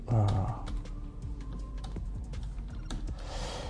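A few scattered keystrokes on a computer keyboard, soft and irregular.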